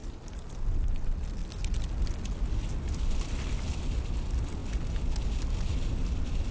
Berlin: Vermessungspunkt Maybachufer / Bürknerstraße - Klangvermessung Kreuzkölln ::: 31.01.2012 ::: 02:30